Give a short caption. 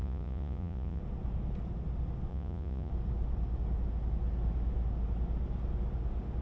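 DAF XF 480 truck cruising at motorway speed, heard inside the cab: a steady low rumble of its PACCAR MX-13 six-cylinder diesel mixed with tyre and road noise.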